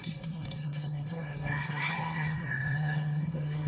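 A bird's drawn-out call, about a second and a half long near the middle, with short high chirps from small birds and a steady low hum underneath.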